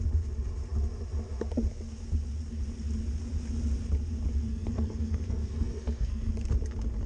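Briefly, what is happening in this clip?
Mountain bike rolling over a dirt and gravel forest track, heard through the handlebar-mounted camera: a steady rumble of tyres and frame vibration.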